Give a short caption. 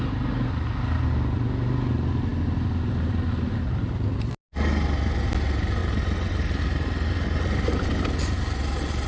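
Motorcycle engine running steadily while riding, with wind and road noise.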